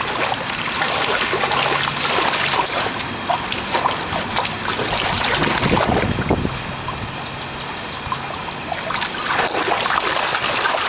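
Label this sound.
dog splashing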